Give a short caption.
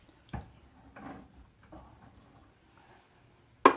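Metal spoon scooping solid coconut oil and knocking against a plastic container: a scattering of separate sharp taps and clunks.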